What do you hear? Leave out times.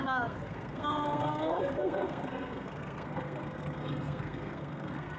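Outdoor crowd sound over a steady low engine-like hum.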